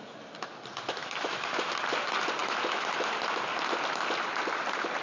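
Crowd applauding. The clapping picks up about half a second in, is fullest in the middle and thins out near the end.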